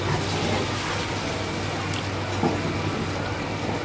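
Chicken karahi cooking in the pan, a steady sizzle as a metal spoon stirs the chicken, tomatoes and yogurt, with a light knock of the spoon against the karahi about two and a half seconds in.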